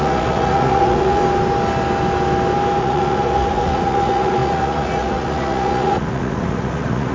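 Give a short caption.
Compact tractor engine running steadily while the front loader's grapple is worked.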